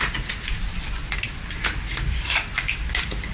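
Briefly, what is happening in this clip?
Oracle cards being handled.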